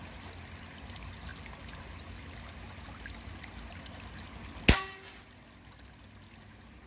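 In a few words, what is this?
air rifle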